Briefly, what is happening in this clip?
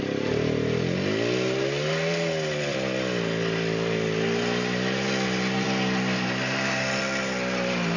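Small Soviet two-stroke motorcycle engine revving unevenly under load as the bike labours through deep mud, its pitch wandering up and down.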